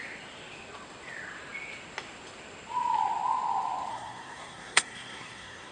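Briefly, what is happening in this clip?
Outdoor background with faint, scattered small-bird chirps and a few sharp clicks.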